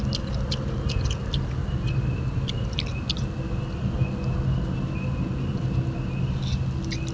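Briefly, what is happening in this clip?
Virginia opossum chewing food at a feeder: a long run of irregular wet clicks and crunches, over a steady low hum.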